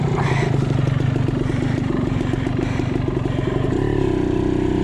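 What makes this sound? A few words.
dirt bike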